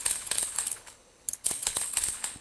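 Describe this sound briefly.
Hair-cutting scissors snipping through hair over a comb.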